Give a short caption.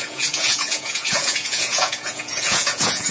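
Twin-shaft shredder's interlocking cutter discs crushing and tearing metal parts: continuous metallic crunching and clattering with many sharp cracks, over a steady hum.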